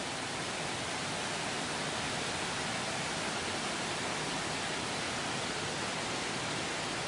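Waterfall rushing steadily as water cascades down over rock.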